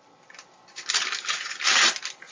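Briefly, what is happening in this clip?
Clear plastic bag crinkling as gloved hands open it to take out a white plastic figure base.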